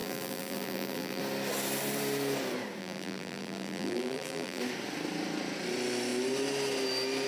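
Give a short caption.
Engine of a self-loading concrete mixer running under load, its pitch rising and falling repeatedly as the machine drives and works its loading bucket in coarse aggregate.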